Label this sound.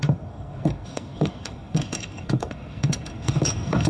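footsteps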